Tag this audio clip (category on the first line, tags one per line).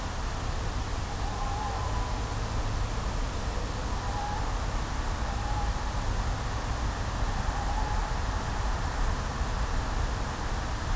Soundscapes > Nature
meadow
natural-soundscape
phenological-recording